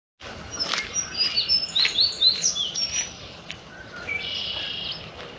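Songbirds singing: a flurry of short, high chirps and gliding whistles, then a trill of about a second near the end.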